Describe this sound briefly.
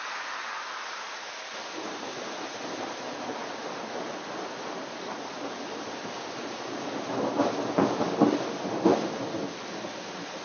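Thunderstorm: a steady hiss.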